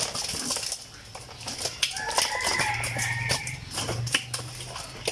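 Irregular slaps and clicks of live fish flapping and being handled on a wet concrete floor as they are picked out of a cast net. A faint call, with a low hum under it, sounds in the background for about two seconds in the middle.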